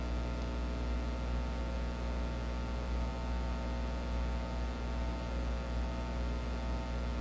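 Steady electrical mains hum with a ladder of overtones and a faint hiss, unchanging throughout.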